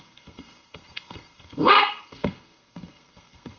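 An 8-week-old standard poodle puppy barking once, about halfway through, followed by a shorter, quieter bark.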